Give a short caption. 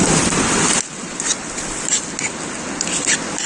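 Food sizzling and crackling in a pan, a steady hiss with scattered sharp pops.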